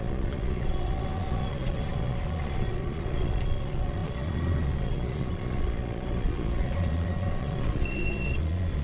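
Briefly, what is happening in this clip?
Tractor engine running steadily under load while pulling a large square baler, heard from inside the cab, with a few faint clicks.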